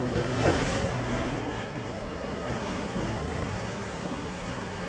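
Ocean surf breaking and washing over shoreline rocks: a wave swells up before about a second in, then its wash slowly fades away.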